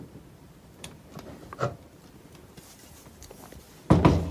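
Metal tool handling around a Fiat 126 engine's camshaft timing sprocket: a few light clicks, then a louder clatter of several metal knocks near the end as a large adjustable wrench is lifted off the sprocket and set down.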